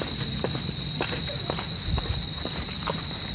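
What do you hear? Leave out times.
Footsteps on a trail, irregular soft knocks, over a continuous high-pitched insect trill that holds one note throughout.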